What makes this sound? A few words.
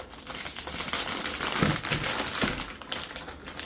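plastic bag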